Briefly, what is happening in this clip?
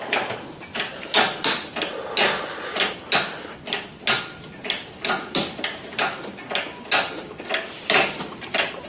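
Hydraulic engine hoist's pump handle being worked to lift an engine.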